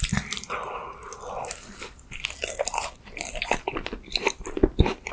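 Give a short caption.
Close-miked biting and chewing of a matcha cream tart, the crisp pastry shell crunching. A steady run of small crunches and clicks.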